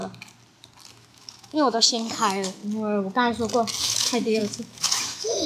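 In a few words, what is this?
plastic bag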